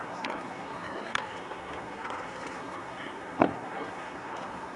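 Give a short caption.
Paddle strokes splashing and dipping in canal water as a small paddled boat moves along, with a few sharp splashes and knocks at irregular intervals over a steady wash of water and wind.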